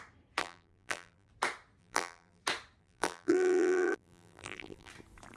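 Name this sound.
clapping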